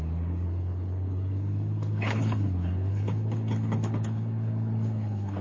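Recovery vehicle's engine pulling hard under load, towing a stuck Range Rover out of deep sand on a recovery rope; the engine note holds steady, sags briefly near the middle, with scattered knocks and clicks through the middle of the pull.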